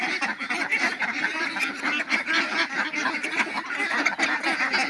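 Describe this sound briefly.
A large flock of domestic ducks quacking together in a steady, dense chorus of overlapping calls.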